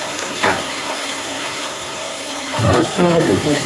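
Kitchen tap running into a sink while dishes are washed by hand: a steady rush of water, with a brief knock about half a second in.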